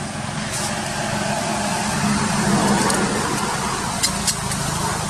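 Low, steady motor drone that swells a couple of seconds in, with a few sharp clicks about four and a half seconds in.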